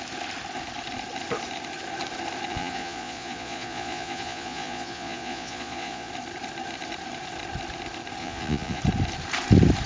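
Advancing basalt lava flow front giving a steady low hiss, with a few faint clicks and crackles of its crust. Wind buffets the microphone in gusts near the end.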